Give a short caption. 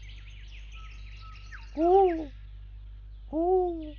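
Birds chirping and twittering in a continuous stream of short high notes.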